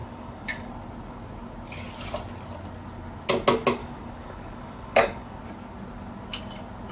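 Cocktail-making sounds as a jigger, liqueur bottle and ice-filled shaker are handled: a brief pour of liquid, then three quick clinks in a row and a single clink about a second later.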